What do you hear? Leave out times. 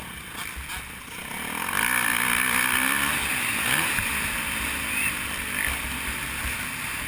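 Motocross dirt bike engine revving up and down as it is ridden around a dirt track, with heavy wind buffeting on an on-board camera microphone and sharp knocks from the bumps.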